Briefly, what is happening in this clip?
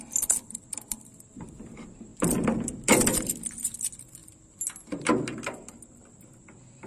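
Padlock and keys rattling and clanking against the steel hasp and sliding bolt of a metal gate, a long run of irregular metallic knocks as the bolt is worked by hand. The bolt is stuck and will not slide open.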